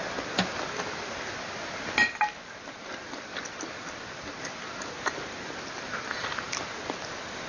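Close-up eating sounds of squid ink noodles: soft wet chewing with small mouth clicks, and one sharp clink of the metal fork on the plate about two seconds in.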